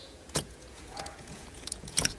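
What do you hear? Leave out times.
Plastic housing of a BMW E46 battery safety terminal clicking and rattling as its locking tabs are pushed in with a small screwdriver and the housing is pried apart.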